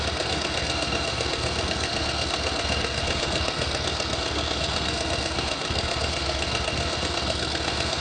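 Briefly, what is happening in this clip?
Sewing machine running continuously at a steady speed, a rapid, even mechanical chatter.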